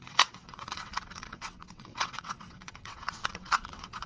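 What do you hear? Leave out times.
3x3 Rubik's Cube layers being twisted by hand in quick succession: a continuous run of rapid plastic clicks and scraping, with occasional louder sharp clicks.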